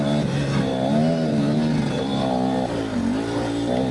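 Kamax KMX 250 single-cylinder two-stroke dirt bike engine under way, its revs rising and falling over and over with the throttle.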